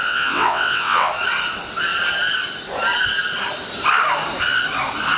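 Chimpanzee squealing calls, repeated about once a second, many of them sliding down in pitch.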